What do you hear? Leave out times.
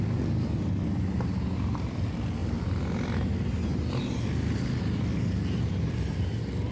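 A procession of motorcycles, mostly cruisers, riding past one after another with their engines running loudly. Individual bikes' engine pitch glides up and down as they pass, over a continuous low rumble.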